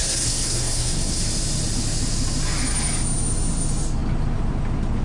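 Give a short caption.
Scania OmniLink city bus engine running steadily.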